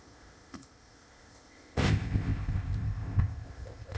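An aerial firework shell bursts with a sudden loud boom about two seconds in, followed by a low rumbling echo that carries on.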